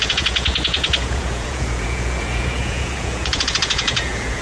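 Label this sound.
shrike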